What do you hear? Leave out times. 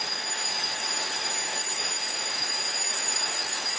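Homemade turbojet engine with afterburner running at full noise on a test stand: a steady jet roar with a high turbine whine.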